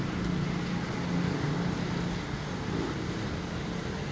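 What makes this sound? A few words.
engine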